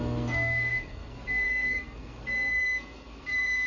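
Microwave oven beeping: four steady high-pitched beeps, each about half a second long, about a second apart.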